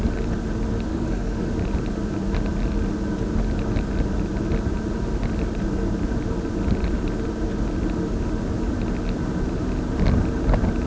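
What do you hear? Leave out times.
Steady road noise from a vehicle-mounted camera moving along an asphalt road: tyre rumble and wind, with a faint droning hum that wavers in pitch. A couple of brief knocks stand out.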